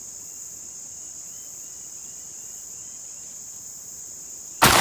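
Crickets chirring steadily in a high, even drone. Near the end comes a single very loud shot from a 12-gauge NEF single-shot shotgun firing a heavy 700-grain slug, with a trailing echo.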